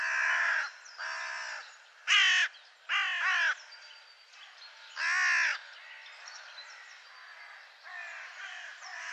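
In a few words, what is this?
bird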